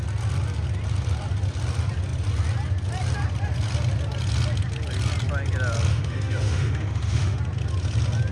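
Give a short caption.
Monster truck engines running loud.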